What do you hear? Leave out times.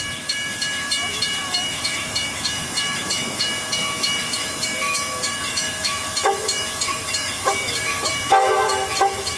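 Amtrak California cab car's K5LA air horn sounding several short and long blasts over a steadily ringing bell as the train departs.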